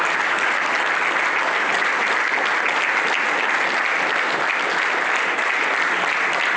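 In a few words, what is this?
applause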